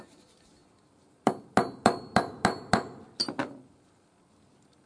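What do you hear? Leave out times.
A hand hammer striking a small steel swivel part held on a steel block.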